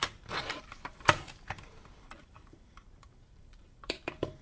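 Scattered sharp clicks and light taps from a tweezer test probe being handled on a power-supply circuit board, with one louder click about a second in. Near the end come two clicks as the component tester's Start button is pressed to run a capacitor measurement.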